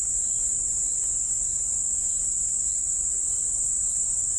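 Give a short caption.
Steady, high-pitched shrill of an insect chorus, unchanging throughout.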